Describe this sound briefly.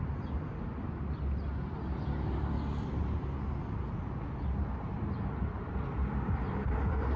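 Road traffic ambience: cars going by on the road beside the pavement.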